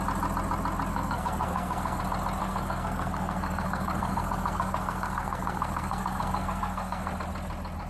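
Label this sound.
diesel engine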